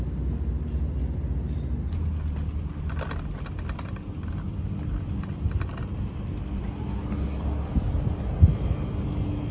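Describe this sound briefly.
A steady low mechanical hum and rumble.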